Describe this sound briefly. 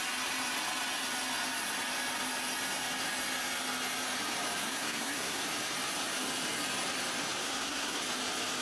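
Large diamond-segmented circular saw blade of a bridge-type stone block cutting machine running through a stone block under a water spray.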